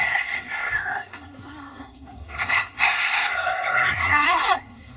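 A rooster crowing. A short call comes at the start, then a long, loud crow about three seconds in ends in a rising and falling note.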